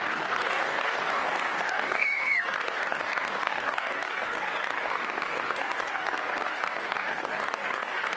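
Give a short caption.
Audience applauding, starting abruptly and holding steady and dense throughout.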